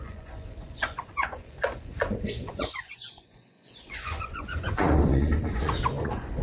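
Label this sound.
rooster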